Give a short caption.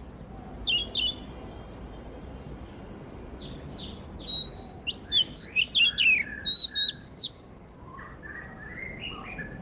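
Oriental magpie-robin singing.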